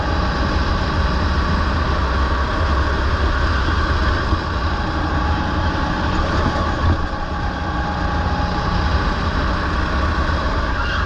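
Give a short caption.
Rental go-kart engine running at speed under an onboard camera, a steady low rumble underneath; its pitch rises and falls a little as the kart goes through corners and onto the straight.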